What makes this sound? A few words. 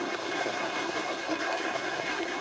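metal lathe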